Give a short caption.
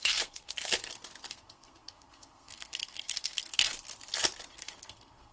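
Foil wrappers of Topps Formula 1 trading-card packs being torn open and crinkled by hand, pack after pack.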